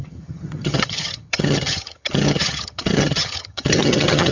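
Poulan 3314 33cc two-stroke chainsaw being pull-started from cold: several hard yanks of the starter cord turn the engine over in separate bursts, and about four seconds in it catches and runs.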